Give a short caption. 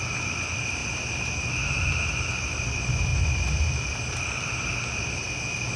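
Night chorus of crickets and other insects.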